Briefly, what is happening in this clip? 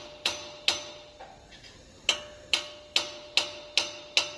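Hammer blows on the steering knuckle and front wheel hub bearing assembly of a 2018 Hyundai Sonata, driving the bearing assembly out.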